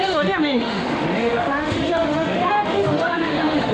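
Chatter of several people talking at once, voices overlapping in a crowd.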